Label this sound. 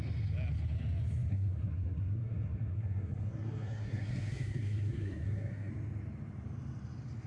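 car engine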